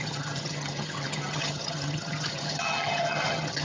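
Thick tomato-onion gravy bubbling at the boil in a pan, with a few soft clicks and plops as fried potato pieces go in. A short squeaky sound comes about three seconds in.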